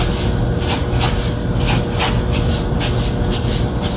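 Felt-tip marker writing on paper: a series of faint, short scratching strokes.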